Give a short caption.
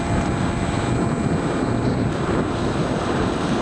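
EasyStar 2's 1400kv electric motor spinning a 7x6 propeller, heard through the onboard keychain camera along with wind rushing over the microphone.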